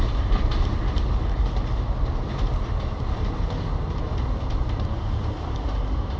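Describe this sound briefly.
A Euro 6 Alexander Dennis Enviro500 MMC double-decker bus heard from inside the cabin while on the move: the Cummins L9 diesel engine and ZF automatic gearbox give a steady low rumble.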